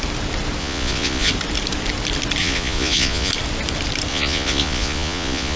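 Blizzard wind rumbling on the microphone of a camera set in the snow, with scattered light ticks and crackles.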